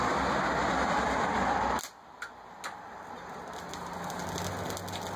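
A loud steady rushing noise cuts off abruptly about one and a half seconds in. It is followed by quieter, scattered crackles that come more often, with a faint hum, as the microwave-oven-transformer melter heats a strip of computer sheet metal until it glows at the clamp.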